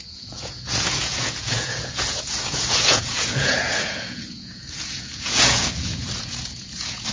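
Dry leaf litter rustling and crackling in uneven bursts as a hand digs through it, picking small white mushrooms from the forest floor.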